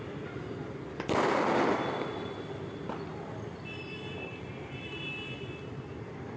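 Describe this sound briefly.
Fireworks bursting in the sky.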